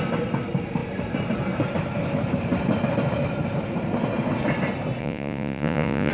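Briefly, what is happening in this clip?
Freight train of container and tank-container flat wagons rolling past close by: a steady rumble of steel wheels on rail with a rhythmic clickety-clack as the wheelsets pass, and a humming tone that comes and goes.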